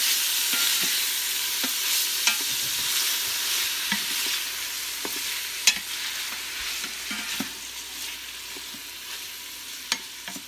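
Sliced smoked sausage, onions, garlic and roasted red peppers sizzling in oil in an Instant Pot's stainless inner pot on sauté mode, stirred with a wooden spoon that clicks against the pot a few times. The sizzle grows quieter toward the end.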